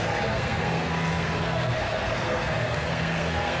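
Steady murmur of a ballpark crowd, many distant voices blending into an even hum with no single loud event.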